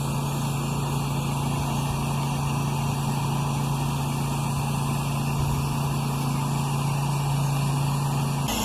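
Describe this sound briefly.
Pressure washer running steadily, its engine hum under the hiss of the water jet spraying onto house siding.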